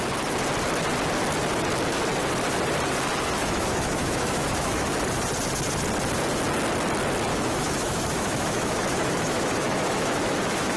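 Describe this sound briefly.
Helicopter rotor and turbine noise heard from aboard, mixed with wind rushing over the microphone: a loud, steady, dense rush that does not let up.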